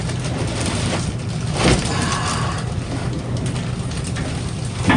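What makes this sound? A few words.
plastic wrap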